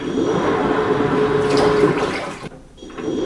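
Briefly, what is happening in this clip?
Top-loading washing machine agitating water in its tub.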